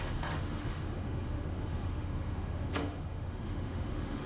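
2002 Jeep Wrangler TJ engine idling steadily in neutral, with one sharp click about three seconds in.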